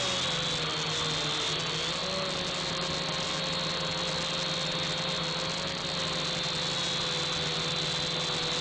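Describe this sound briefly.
Small quadcopter drone's electric motors and propellers whining steadily, with a high tone over a lower buzz and the pitch wavering slightly up and down.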